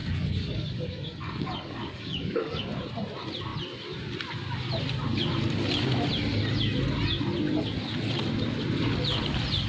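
Birds calling: many short, high-pitched, falling chirps, coming more often in the second half, over a steady low background murmur.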